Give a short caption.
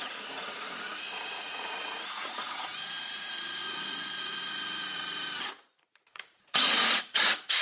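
Makita 18V brushless drill driver boring a 1-inch spade bit into a wooden post, running steadily under load with the bit cutting through the wood.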